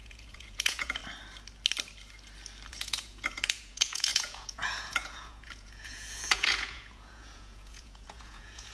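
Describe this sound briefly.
Raw soy-marinated swimming crab being eaten by hand: shells and legs crackling and snapping as they are pulled apart, with wet sucking sounds as the meat and roe are drawn out. The crackles and squelches are irregular and keep up throughout.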